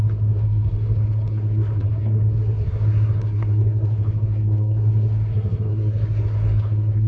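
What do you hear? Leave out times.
Water rushing and splashing against a kayak's hull over a steady low hum, both starting suddenly at the outset and holding steady.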